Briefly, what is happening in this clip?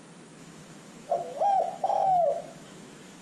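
Spotted dove (tekukur) cooing: a short phrase of a few notes.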